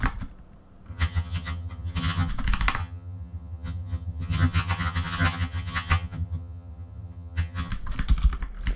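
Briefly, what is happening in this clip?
Typing on a computer keyboard.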